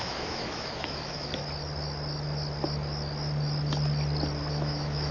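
Crickets chirping in a steady, evenly pulsing high trill, over a low steady hum and a few faint clicks.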